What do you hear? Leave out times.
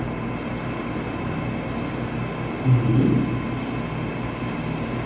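Steady mechanical hum of room equipment.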